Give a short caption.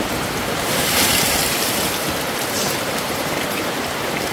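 Steady rain falling on a camping tarp and umbrella, an even hiss with scattered drop ticks.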